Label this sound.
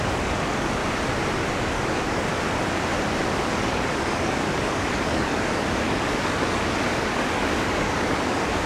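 waterfall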